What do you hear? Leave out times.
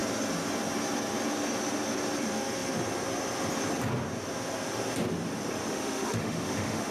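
Steady mechanical whir and hum of running machine-shop equipment.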